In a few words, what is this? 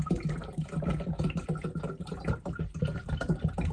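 pouring water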